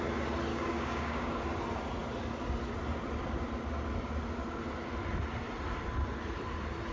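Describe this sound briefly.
Long Island Rail Road diesel push-pull train of bilevel coaches rolling away, a steady low engine hum and wheel rumble slowly fading.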